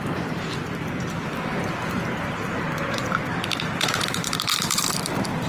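Fried yam chips crunching as they are bitten and chewed: a rapid run of crisp cracks starting about three seconds in and lasting about a second and a half, over a steady faint hiss.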